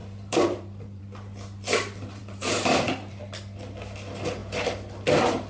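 Plastic wrapping being torn and pulled off a cardboard trading-card box, crinkling in short sharp bursts, four louder ones spread through, with softer rustling between.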